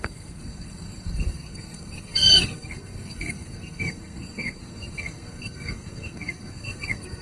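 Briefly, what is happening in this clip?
Grey francolin calling.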